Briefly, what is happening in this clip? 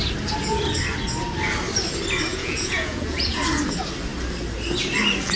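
Pigeons cooing and small birds chirping, over a murmur of distant voices.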